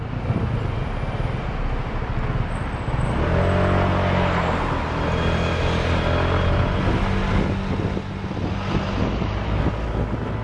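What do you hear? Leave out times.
Road traffic with wind buffeting the microphone.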